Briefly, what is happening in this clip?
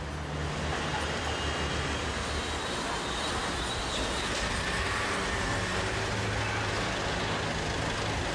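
Steady low mechanical hum of an engine or machinery running, over outdoor background noise.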